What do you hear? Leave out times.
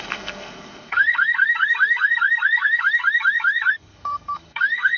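A loud low rumble with falling pitch.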